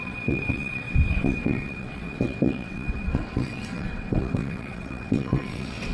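Abdominal percussion practised on a stuffed plush teddy bear's belly, a finger striking a finger laid flat on the stuffing. Soft taps in pairs, about one pair a second, moving from spot to spot.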